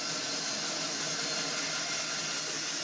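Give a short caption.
Grizzly G0513X2 bandsaw running with its blade ripping through a green walnut log pushed on a sled: a loud, steady sawing noise.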